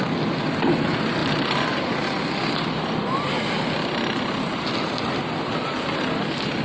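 Steady rushing noise of a ride on an open ski chairlift, with one sharp click about a second in.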